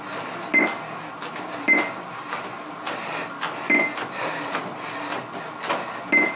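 Stepper-elliptical cardio machine being worked: a faint steady hum under four sharp metallic clanks with a brief ringing, spaced unevenly about one to two and a half seconds apart.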